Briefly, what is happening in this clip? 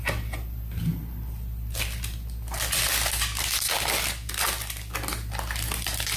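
Foil wrapper of a Magic.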